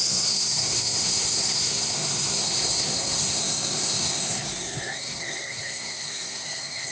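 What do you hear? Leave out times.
Cordless drill with a step drill bit cutting a bolt hole through a sheet-steel TV mount bracket.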